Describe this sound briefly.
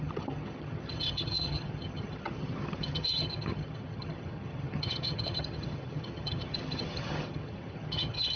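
A small toy rattle jingling in about five short bursts of clicky, high tinkling, as a kitten bats a plastic ball rattle around.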